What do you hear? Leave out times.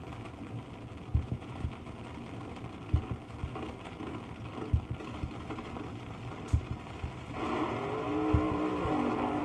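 A vinyl-record recording of a 1969 Mustang funny car's 429 Ford V8.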